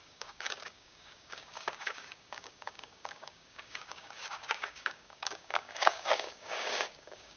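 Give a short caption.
Pages of a paperback book flipped through by hand: a run of quick, crisp paper rustles and flicks.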